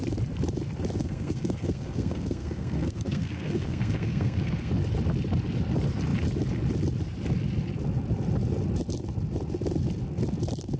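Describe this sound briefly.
Mountain bike being ridden over a dirt and gravel trail: a steady rumble of tyres and wind buffeting the microphone, broken by frequent short knocks and rattles as the bike goes over bumps.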